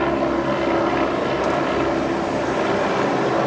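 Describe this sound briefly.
A steady engine drone holding one even pitch.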